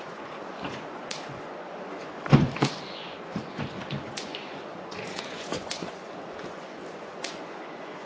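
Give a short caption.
A wooden box shelter being carried and set down: a series of hollow wooden knocks and thuds.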